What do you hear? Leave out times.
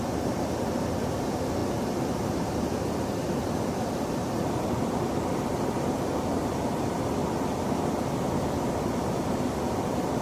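Steady noise of engines and rushing air heard from inside a KC-135 Stratotanker in flight.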